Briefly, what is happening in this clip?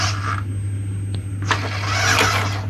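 Retractable landing gear of a large RC model jet cycling.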